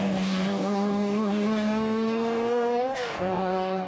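Classic Porsche 911 rally car's air-cooled flat-six running hard as it passes close and pulls away. About three seconds in, the note breaks with a short rasp and drops in pitch, then carries on.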